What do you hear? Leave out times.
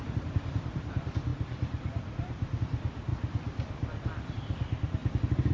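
A motor engine running steadily with a low drone.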